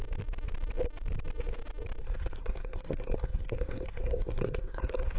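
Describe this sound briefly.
Muffled underwater noise picked up by a camera held under the sea.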